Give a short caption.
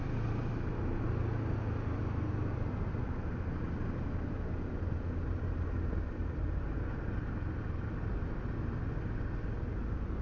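Kawasaki Versys 650's parallel-twin engine running as the bike rides along, heard from on board with road and wind noise. The engine note rises and falls several times.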